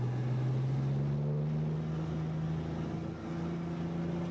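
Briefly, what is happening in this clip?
GMC Syclone's turbocharged 4.3-litre V6 under hard driving, heard from inside the cab: the engine note climbs and drops with gear shifts and lifts, over steady road and wind noise.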